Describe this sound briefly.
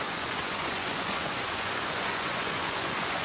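Steady rain falling on wet paving and into a puddle, with scattered separate drop impacts.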